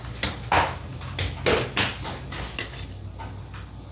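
A metal fork clinking and scraping against a ceramic dinner plate while eating, about six short sharp clinks in the first three seconds, the loudest about three-quarters of a second in and just before three seconds.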